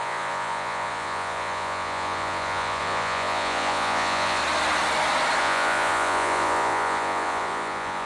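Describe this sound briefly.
KiHa 40 diesel railcar pulling away from a station.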